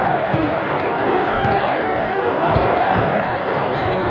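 A basketball being dribbled on a hardwood court, a few thumps roughly a second apart, heard through a game broadcast.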